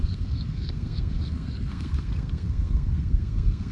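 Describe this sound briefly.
Wind buffeting an action camera's microphone outdoors, a steady low rumble.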